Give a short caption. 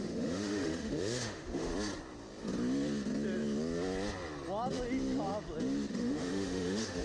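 Yamaha YZ250 two-stroke dirt bike engine being ridden hard on a trail.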